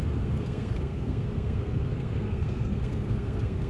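Cabin noise of an Embraer E190-E2 taxiing on the ground: a steady low rumble from its Pratt & Whitney PW1900G geared turbofan engines at taxi power and the aircraft rolling along the taxiway.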